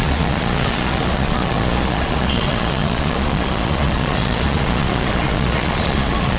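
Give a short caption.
Street ambience: a steady low rumble of road traffic.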